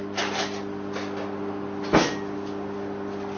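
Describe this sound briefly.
Kitchen utensils and dishes clattering and knocking on a counter as food is dished up.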